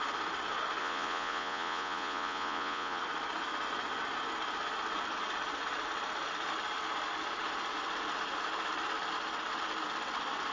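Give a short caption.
Longarm quilting machine stitching continuously: a steady, even mechanical running sound with no pauses or changes in pace.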